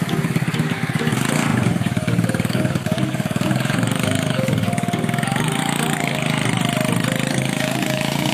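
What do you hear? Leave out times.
Engine of a custom mini bobber pocket bike running as the bike is ridden, its pitch rising and falling with the throttle; the bike runs without trouble after a carburettor setup.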